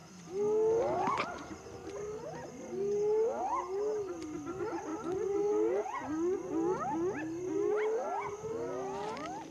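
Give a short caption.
Several spotted hyenas calling at night.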